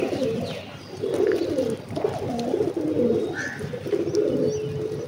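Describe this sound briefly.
A flock of feral rock pigeons cooing: many quiet, low coos overlapping one another throughout, with a few faint scattered clicks.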